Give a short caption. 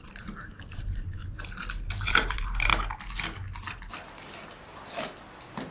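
Belgian Shepherd Groenendael dog biting and chewing raw chicken and organ meat, heard close up as wet, clicky mouthfuls.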